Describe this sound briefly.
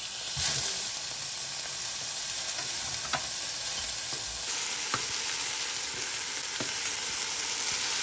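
Chicken breast frying in oil in a non-stick pan.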